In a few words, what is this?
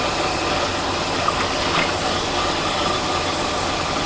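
faucet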